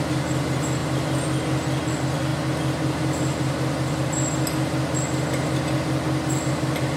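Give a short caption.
Horizontal metal-cutting band saw running: a steady machine hum with a fast, even low flutter.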